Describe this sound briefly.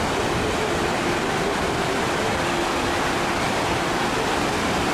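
River water rushing steadily over a series of low stepped rock cascades.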